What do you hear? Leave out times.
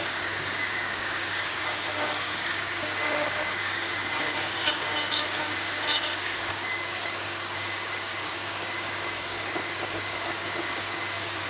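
A vacuum cleaner runs steadily with a constant whine, sucking dust at the slot being cut in a composite fuselage.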